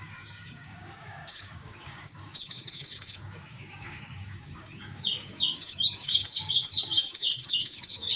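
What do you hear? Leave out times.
Male olive-backed sunbird singing.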